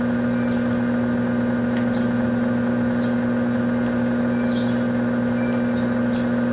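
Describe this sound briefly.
Microwave oven running with a fluorescent black-light tube glowing inside: a steady electrical hum.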